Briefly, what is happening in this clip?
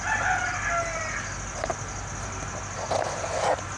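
A knife chopping a carrot on a plastic cutting board, a handful of sharp, irregular taps.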